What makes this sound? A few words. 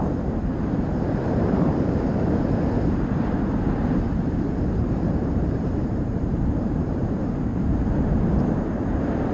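wind noise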